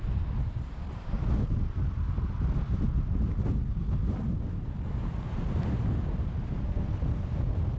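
Strong wind buffeting the camera's microphone: a loud, gusting low rumble.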